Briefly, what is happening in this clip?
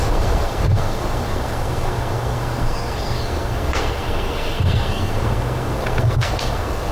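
Outdoor woodland ambience: several short bird chirps that fall in pitch, over a steady low rumble, with a few sharp clicks scattered through.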